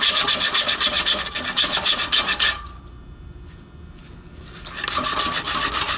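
Sandpaper rubbed back and forth by hand on the blower motor's shaft at the squirrel-cage wheel hub, a run of quick rasping strokes. It cleans up the shaft so the blower wheel hub can slide off. The sanding stops for about two seconds midway, then starts again a little softer.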